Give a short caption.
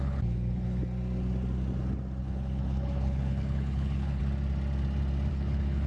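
Trotro minibus engine and road noise from inside the cabin while driving at a steady speed.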